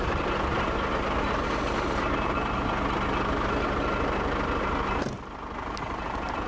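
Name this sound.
truck engine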